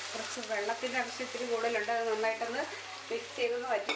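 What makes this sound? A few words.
frying pan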